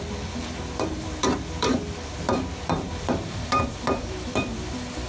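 Metal spatula knocking and scraping against a wok while stir-frying zucchini and egg: about ten sharp clacks, roughly two a second, stopping about four and a half seconds in. Under them the pan sizzles steadily.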